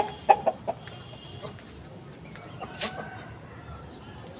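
Poultry clucking: several short clucks close together in the first second, then quieter calls, with one sharp click about three seconds in.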